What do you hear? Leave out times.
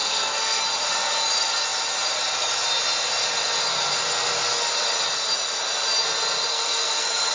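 Bosch GKT 13-225L 6-1/2-inch plunge track saw running under load, its blade cutting along a wooden board with a steady high motor whine.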